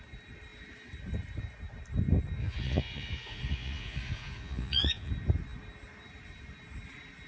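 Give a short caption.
Automatic fold-down parking bollard.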